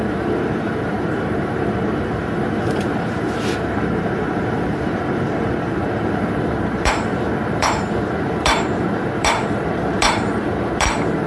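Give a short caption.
Hand hammer striking a red-hot 7-inch common nail on a steel anvil, flattening it into a letter-opener blade.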